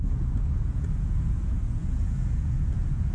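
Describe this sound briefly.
Steady motor-vehicle noise: a constant low rumble that neither rises nor falls.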